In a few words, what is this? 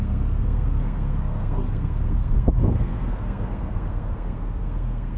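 wind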